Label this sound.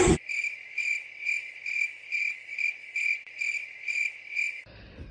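cricket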